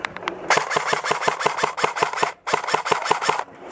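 Airsoft gun firing a rapid string of shots, about six or seven a second, in two runs with a short break in the middle.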